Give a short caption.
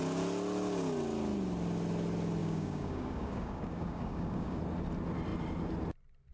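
Pontiac Trans Am V8 engines at high revs. A steady engine note during a tyre-smoking burnout.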